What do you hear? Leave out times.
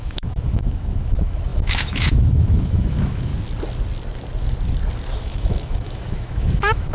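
Wind buffeting the microphone on a small boat in a choppy sea.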